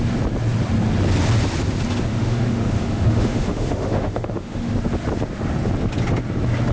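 Boat engine running steadily while the boat is under way, with wind buffeting the microphone and water rushing past the hull.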